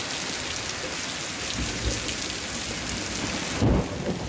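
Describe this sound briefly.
Thunderstorm: steady rain hissing.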